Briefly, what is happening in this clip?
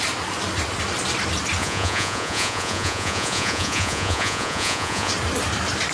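Steady rain falling.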